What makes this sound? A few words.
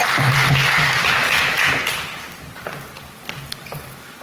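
applause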